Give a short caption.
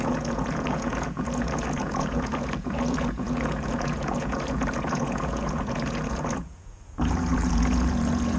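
Water gurgling and sloshing against a camera riding at the waterline on a toy radio-controlled boat, over the steady hum of the boat's small battery-powered motor.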